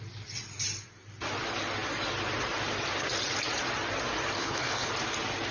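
A couple of clicks, then water running and splashing into a plastic basin: a steady hiss that starts abruptly about a second in.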